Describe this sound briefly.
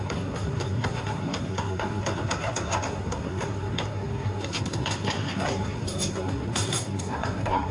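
Workshop machinery running with a steady hum, overlaid by many sharp clicks and knocks.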